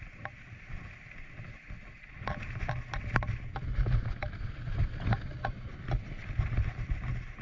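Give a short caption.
Mountain bike riding over a rough trail: tyres rolling over dirt and stones, with frequent clicks and rattles from the bike over a low rumble of wind on the microphone.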